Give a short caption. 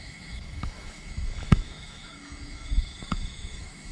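Night insects shrilling steadily, with chirping pulses that come and go, broken by a few sharp clicks.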